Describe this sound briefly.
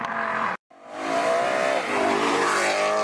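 Lamborghini Huracán Performante's V10 with a Ryft exhaust revving and accelerating hard, its pitch rising and falling several times.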